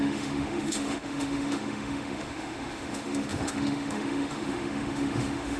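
A steady low hum under scattered light clicks and squishes of a hand handling food on a plate, with a sharper click about a second in.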